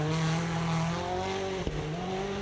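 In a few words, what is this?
rally car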